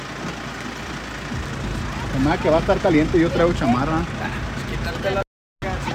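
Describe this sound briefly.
A passenger van's engine idling steadily, with snatches of conversation over it.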